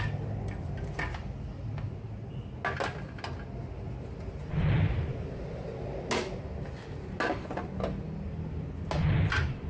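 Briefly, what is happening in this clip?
Clear plastic refrigerator shelves, trays and door bins clacking and knocking against each other as they are handled: a series of sharp clacks with two longer, louder clatters, over a low steady rumble.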